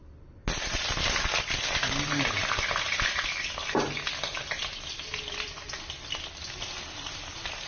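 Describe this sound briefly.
Onion and cumin seeds sizzling in hot oil in a wok.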